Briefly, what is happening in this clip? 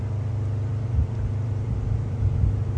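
Steady low mechanical hum, a constant deep drone with a few steady overtones, like a motor or fan running.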